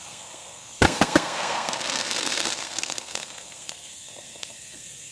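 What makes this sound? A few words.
fireworks cake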